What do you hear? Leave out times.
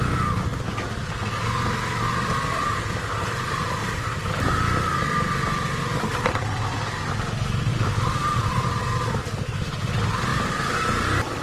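Motorcycle engine running as the bike is ridden over a rough off-road track, its pitch rising and falling with the throttle.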